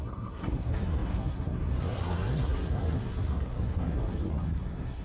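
Wind buffeting the microphone: a steady, heavy rumble of rushing air.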